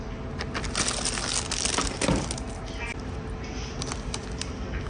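Plastic packaging being handled: rustling and crinkling of a small resealable plastic bag and clicks of a clear plastic box of nail charms. One sharp click a little over two seconds in is the loudest sound.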